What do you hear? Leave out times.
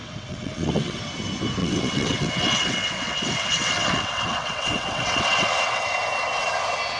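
Fokker 100's two rear-mounted Rolls-Royce Tay turbofans whining at low taxi power as the jet taxis past, the high whine growing steadily louder as it approaches.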